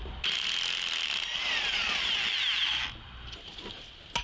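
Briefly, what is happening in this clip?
Impact wrench running in three bursts, spinning out the retaining bolts of the rear wheel bearing on a 2005 Honda Element's rear knuckle.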